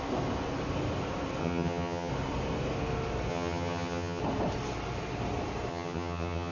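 Meitetsu 6000 series electric train running, heard from inside the front car: a steady rumble of wheels and running gear with a faint whine that comes and goes.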